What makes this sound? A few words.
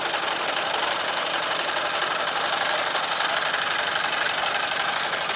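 tractor engine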